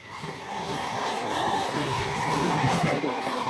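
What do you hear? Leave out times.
Passenger train coaches passing close by at speed, their wheels running over the rails in a loud, steady rush.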